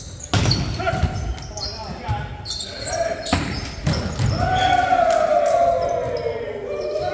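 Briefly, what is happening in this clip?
Volleyball rally in a gym hall.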